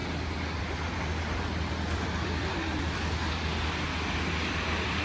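Kegon Falls, a tall waterfall, rushing steadily: an even wash of falling-water noise with a deep rumble underneath.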